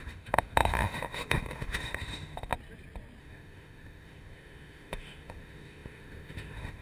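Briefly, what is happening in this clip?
Boardwalk tram car rolling over the wooden planks.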